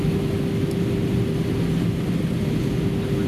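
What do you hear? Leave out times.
Airbus A319 cabin noise in flight: a steady, even drone of engines and airflow, with one steady hum-like tone held over it.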